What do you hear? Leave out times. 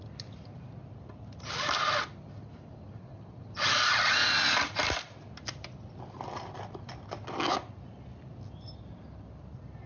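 Cordless drill driving screws through 2x4 boards into wood.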